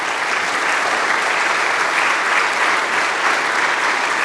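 Live audience applauding, a dense, steady clapping, louder than the speech around it.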